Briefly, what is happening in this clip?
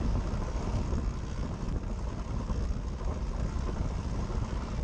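Wind buffeting the microphone of a handlebar-mounted action camera on a track bike racing at speed: a steady, loud, low rumble.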